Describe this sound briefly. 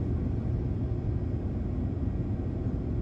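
Cabin noise of an Airbus A330-203 heard from beside the engine during descent: a steady, loud rumble of airflow and the General Electric CF6-80E1 turbofan with a steady engine hum.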